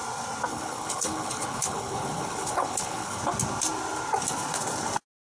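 Short, soft chicken clucks and scattered sharp clicks and chirps over a faint steady garden background. The sound cuts off abruptly near the end.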